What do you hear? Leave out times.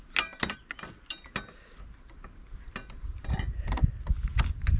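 Irregular metallic clicking and clinking with a short ring after each click, a small mechanism being worked.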